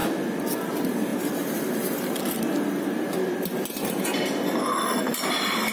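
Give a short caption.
Cutlery and dishes clinking during a restaurant meal, with short sharp clinks throughout over a steady murmur of voices.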